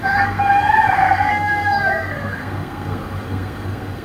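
A rooster crowing once, a call about two seconds long that holds its pitch and then drops at the end.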